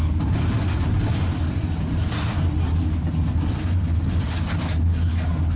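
EL2 electric locomotive heard from its cab while moving: a steady low drone with rumble and rattle from the running gear. A few short hissing bursts come in the second half.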